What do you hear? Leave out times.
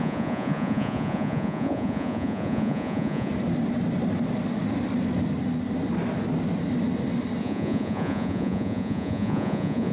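London Underground S stock train running into the platform and braking to a stop, a steady rumble throughout.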